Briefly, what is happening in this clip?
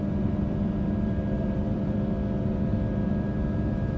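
Airbus A320 cabin noise over the wing while climbing after takeoff: a steady jet-engine drone over rushing airflow rumble, with a low hum of steady tones.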